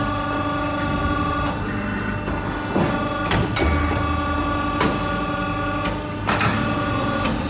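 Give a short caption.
DW38CNC CNC hydraulic pipe bender running an automatic bending cycle.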